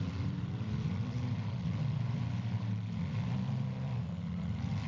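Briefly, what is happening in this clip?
Several compact demolition-derby cars' engines revving up and down together, with occasional short bangs of car-on-car collisions.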